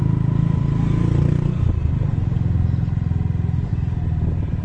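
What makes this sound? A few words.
motorcycle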